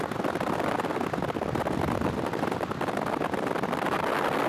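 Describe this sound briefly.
Thunderstorm wind and rain: a steady rushing noise with a fine crackle through it and no thunderclap.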